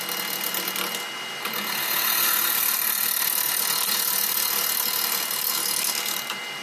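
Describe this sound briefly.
A half-inch bowl gouge cutting the bottom of a spinning curly maple bowl blank on a wood lathe.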